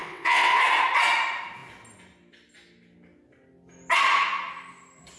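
A dog barking: three quick barks about half a second in, then a single bark about four seconds in, each dying away with a short echo in the room.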